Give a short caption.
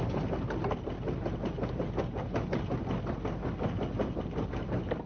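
Screencore XL Dual-Power jaw crusher running under load: a steady machine hum overlaid with dense cracking and rattling as stone demolition rubble is crushed in the jaw.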